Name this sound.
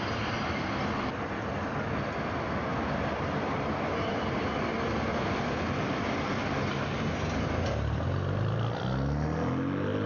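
car exhaust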